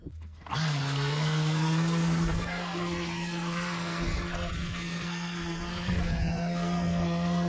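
String trimmer (whipper snipper) edging along a kerb. It cuts in about half a second in, its pitch climbs briefly as it comes up to speed, then holds a steady high-speed whine.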